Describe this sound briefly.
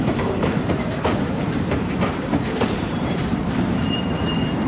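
Bogie oil tank wagons of a freight train rolling past: a steady rumble of steel wheels on the rails with clickety-clack over the joints, and a few brief, faint wheel squeals.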